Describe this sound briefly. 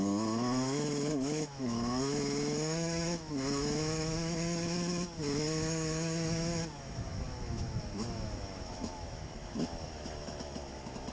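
Yamaha YZ125's single-cylinder two-stroke engine under hard riding, its pitch climbing and dropping repeatedly as the throttle is opened and eased off.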